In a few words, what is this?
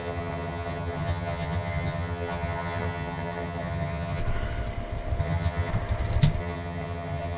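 keyboard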